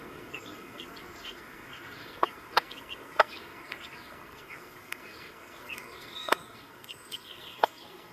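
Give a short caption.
Silkie mother hen giving short, sharp single clucks, about seven scattered through, with faint high chirping in the background.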